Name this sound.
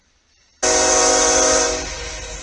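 train horn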